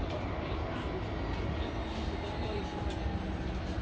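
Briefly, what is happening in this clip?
Electric drive whine of a Mercedes-Benz eCitaro G articulated electric bus, heard from inside the cabin over road rumble and a steady hum.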